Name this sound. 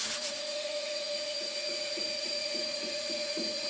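sandpaper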